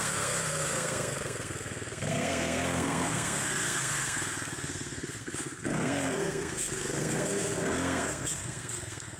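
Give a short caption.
Dirt bike engine revving hard in repeated bursts.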